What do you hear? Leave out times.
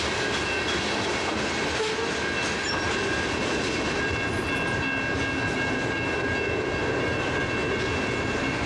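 Freight train cars rolling past at speed, their wheels clattering over the rails in a steady rumble, with a couple of thin high-pitched tones held over the noise.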